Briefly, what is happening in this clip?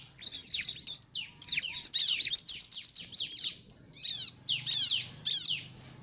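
Bar-winged prinia (ciblek) singing in long runs of rapid, high chirps.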